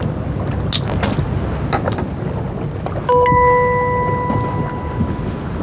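A few light clicks and taps, then a single bright bell-like chime struck about two-thirds of the way in, ringing on and slowly fading.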